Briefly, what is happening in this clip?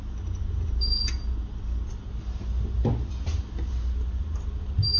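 Small repair tools clicking and tapping against a smartphone's parts during disassembly: a handful of scattered sharp clicks.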